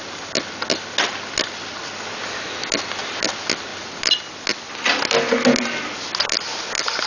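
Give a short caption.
Discs and a plastic Blu-ray case being handled: a run of sharp plastic clicks and taps, with a few short rustles, as the discs are turned in the hands and pressed onto the case's centre hub.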